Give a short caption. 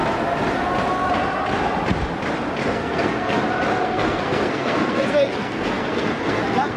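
A large arena crowd cheering and chanting in long held unison calls. Under it runs a dense, fast clatter of inflatable thundersticks being beaten together.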